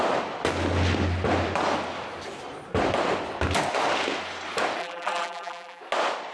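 Gunfire on a shooting range: about a dozen sharp shots at uneven intervals and of varying loudness, from several guns along the firing line, each followed by a short echo.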